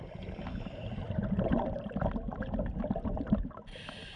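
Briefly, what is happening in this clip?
Scuba diver breathing through a regulator underwater.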